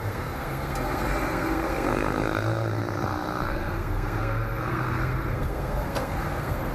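Traffic and engine noise heard from inside a car: a steady low engine hum and road noise, with an engine rising in pitch as it accelerates between about one and a half and four and a half seconds in. The sound cuts off suddenly near the end.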